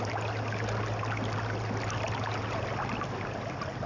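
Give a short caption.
Shallow, rocky river flowing.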